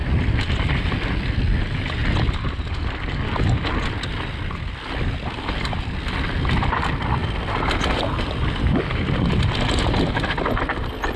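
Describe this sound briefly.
Riding wind buffeting the action camera's microphone as a Radon Swoop enduro mountain bike descends a rough trail at speed, with repeated knocks and clatters from the bike and its tyres over the ground.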